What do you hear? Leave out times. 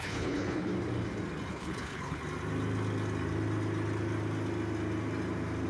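A few faint clicks.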